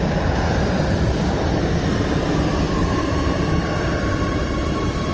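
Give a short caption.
Oslo Metro MX3000 train rumbling into an underground station and slowing to a stop at the platform.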